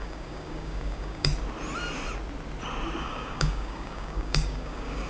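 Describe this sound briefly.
Four faint, sharp computer mouse clicks, spaced irregularly, over near-silent room tone.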